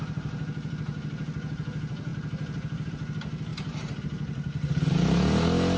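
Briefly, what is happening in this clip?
Mini Massey Ferguson 385 replica tractor's small engine idling with a steady rapid pulse.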